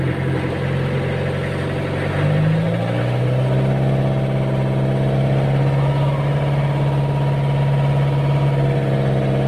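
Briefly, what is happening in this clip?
Fishing boat's engine running, its pitch going up and down several times as the throttle is opened and eased.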